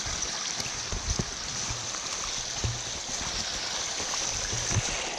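Muddy rainwater running over rocks down a trail, a steady rush of water, with occasional low thumps. The rush cuts off abruptly just before the end.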